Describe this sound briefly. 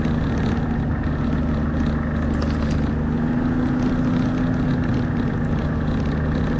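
Snowmobile engine pulling away.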